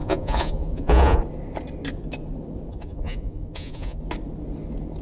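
Hands handling wires, plastic connectors and a metal mounting plate: scattered small clicks and taps, with one louder knock about a second in.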